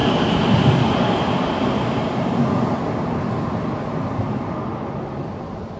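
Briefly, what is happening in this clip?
A Keihan train rumbling in an underground station.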